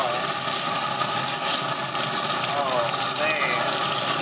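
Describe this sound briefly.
Chicken wings sizzling in buffalo wing sauce in a carbon steel skillet inside a pellet grill, over the steady hum of the grill's fan, while tongs stir the wings.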